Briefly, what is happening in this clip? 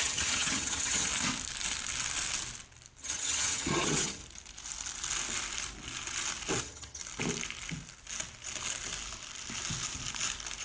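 Clear plastic bag crinkling and rustling in irregular spells as small hands handle it and pull it open to get a leaf-wrapped cake out.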